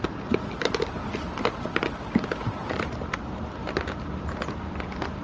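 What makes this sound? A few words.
goat hooves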